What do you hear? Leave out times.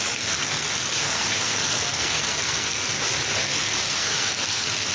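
Heavy rain pouring down onto a wet street, a dense, steady hiss.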